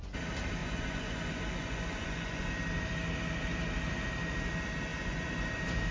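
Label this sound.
machine drone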